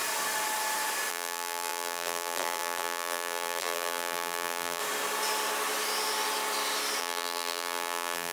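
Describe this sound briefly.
Sawmill saw and log-handling machinery running.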